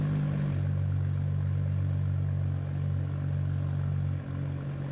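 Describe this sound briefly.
BMW 435i's turbocharged 3.0-litre inline-six starting with a short flare and holding a raised cold-start idle that runs fast but heavy. The engine management is holding the revs up and retarding the ignition, which the owner takes to be an emissions strategy for heating the catalytic converter quickly.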